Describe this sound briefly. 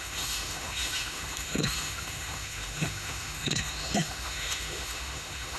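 Four short, sharp sounds from macaques feeding on an apple.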